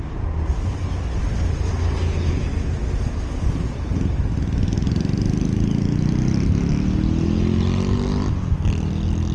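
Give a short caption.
Road traffic running along the roadside while a bicycle is ridden beside it, with steady rumble and wind noise.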